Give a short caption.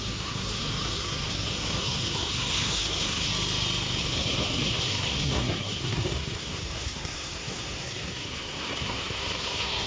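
Walk-behind petrol concrete saw running steadily, its blade grinding a cut through a concrete sidewalk kept wet with water.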